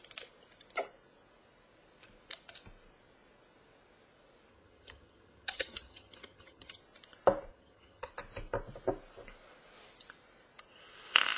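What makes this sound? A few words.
vaping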